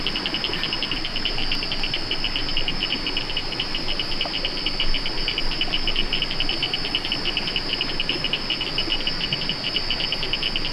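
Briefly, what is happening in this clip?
Chorus of rainforest insects.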